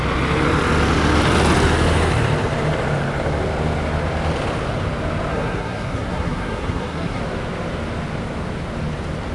Next to the railway, Traffic sound, The train runs through
Zoom H2n MS+XY
Changhua County, Taiwan, 15 February 2017